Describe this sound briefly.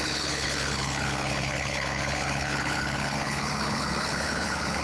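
Sonalika DI-750 tractor's freshly overhauled diesel engine running steadily under load while pulling a rotavator through the soil.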